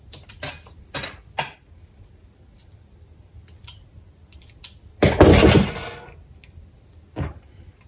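Steel coat-hanger wire clicking against pliers as its end is bent into a loop: a few sharp clicks, then a loud clatter on the wooden worktop about five and a half seconds in as the pliers are put down.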